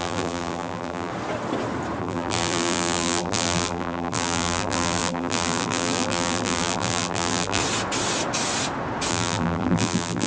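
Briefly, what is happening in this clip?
Aerosol can of spray adhesive hissing in many short bursts, with a few longer ones, as glue is sprayed to fix foil insulation to the van's bare metal panels.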